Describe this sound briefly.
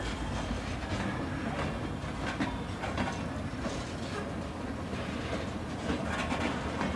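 Covered hopper freight cars rolling during yard switching: wheels clacking and knocking over rail joints and switches, with a few brief thin wheel-flange squeals over a steady low rumble.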